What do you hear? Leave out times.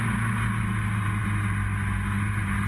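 Onboard sound of a four-cylinder sports motorcycle engine at part throttle with wind rushing over the camera.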